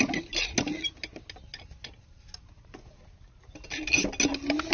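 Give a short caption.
Small single-cylinder diesel engine of a shallow irrigation pump being hand-cranked, clattering with a fast ticking.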